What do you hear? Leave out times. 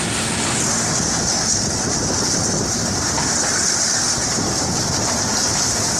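Passenger train running on the rails, heard from inside a coach.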